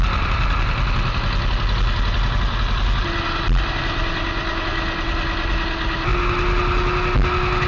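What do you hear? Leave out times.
Small motorcycle engines running at low speed.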